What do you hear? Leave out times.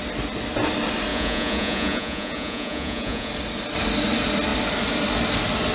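Neato Robotics robot vacuum running on a tile floor: a steady whir of its suction motor and brush. The sound gets louder and softer in steps several times as it moves about.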